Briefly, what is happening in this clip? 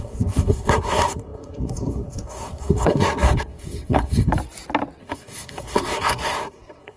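Large chef's knife cutting skewered grilled lamb kebab on a wooden cutting board, the blade rasping and scraping on the board in repeated strokes.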